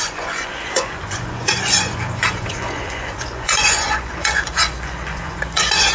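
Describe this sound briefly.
Metal spoon clinking and scraping against an enamel pot and glass blender jar as cooked tomatoes and chiles are spooned into the blender: about nine separate sharp clinks and knocks, spaced irregularly.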